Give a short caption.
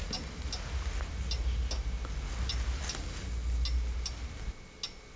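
A mantel clock ticking steadily in a quiet room.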